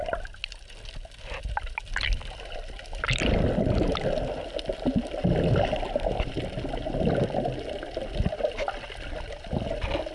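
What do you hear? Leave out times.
Seawater sloshing and gurgling heard muffled with the camera underwater, coming in irregular surges as a swimmer moves through the sea.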